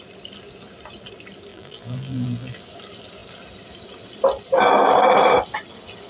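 A brief burst of splashing and hissing, under a second long, about four and a half seconds in, as raw meat and its juices go into a pan of onions cooking in oil.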